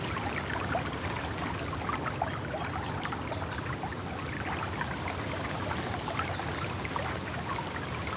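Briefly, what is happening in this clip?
Running water babbling steadily, like a small stream, with a few clusters of short high-pitched chirps now and then.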